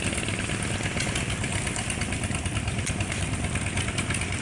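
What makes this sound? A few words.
boat engine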